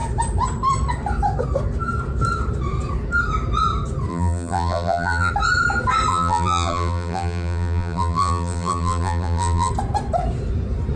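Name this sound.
puppy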